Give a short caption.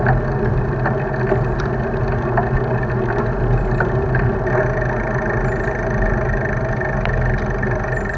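Steady rolling noise of a bicycle on an asphalt trail, picked up by a handlebar-mounted camera, with a few sharp clicks from bumps along the way.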